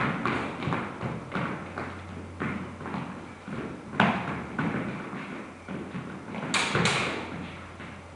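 Fencers' footsteps and stamps on a hard floor during a bout: a run of irregular thuds and taps, with a strong one about four seconds in and two sharp, bright hits close together near seven seconds.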